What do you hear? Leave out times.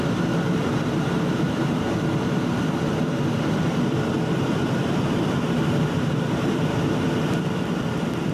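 Steady cabin noise of a Boeing 737-900 airliner in flight, heard from a window seat: the even drone of its CFM56 jet engines and the airflow over the fuselage, with a steady hum running through it.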